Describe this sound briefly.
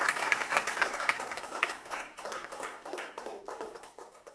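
Audience applauding.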